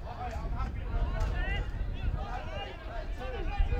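Distant shouts and calls from several men at once, short rising and falling cries, over a steady low rumble.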